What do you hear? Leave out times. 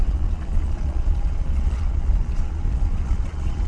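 Steady low rumble and hum of a large container ship's engines as it steams out of the harbour, mixed with wind on the microphone.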